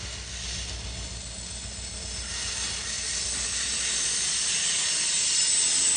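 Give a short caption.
CSX diesel-electric locomotive 6400 and its slug rolling past at low speed, the diesel engine running under a high-pitched wheel squeal.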